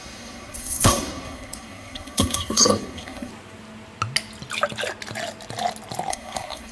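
Scattered glass clinks and knocks with dripping and trickling liquid, one sharp knock about half a second in, then a run of lighter clinks.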